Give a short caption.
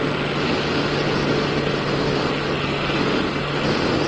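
Electric RC plane's motor and propeller running, heard from the onboard camera as a steady whine over a loud rush of air. The whine steps up and down in pitch a few times.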